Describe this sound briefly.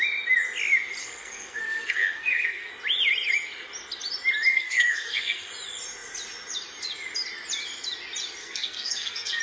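Small birds chirping in quick, overlapping calls, coming and going with short lulls.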